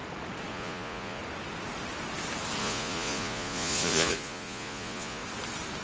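Steady rain and wind noise, with a brief louder rustle of rain-poncho and tent fabric about three and a half seconds in.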